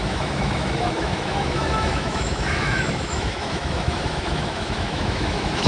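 Steady city traffic rumble and hiss, with a single sharp knock near the end.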